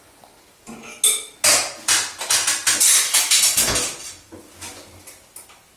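Small metal hardware clinking and clattering against a hard counter in a quick, busy run of clicks for about three seconds. It ends with a dull thud about three and a half seconds in, then a few faint clicks.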